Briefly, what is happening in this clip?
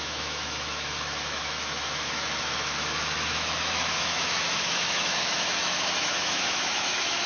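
MAN TGS 40.400 truck's diesel engine running as the tractor unit and its flatbed trailer roll slowly toward the camera and past it, growing steadily louder, with tyre and gravel noise as it comes close.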